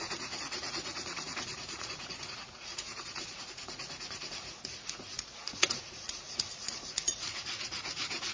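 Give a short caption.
Coloured pencil shading on paper in rapid back-and-forth strokes, laying down an even sheen of colour.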